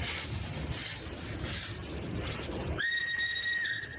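Steam locomotive running, with about four evenly spaced exhaust chuffs over a low rumble, then its steam whistle sounds about three seconds in as one long, steady high note.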